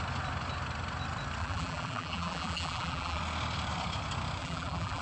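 A vehicle engine running steadily at an even low pitch, with a single sharp click near the middle.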